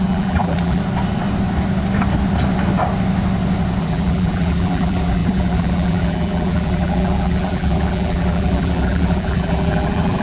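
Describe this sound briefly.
Caterpillar 988 wheel loader's diesel engine running steadily and loudly as the machine works through shallow water.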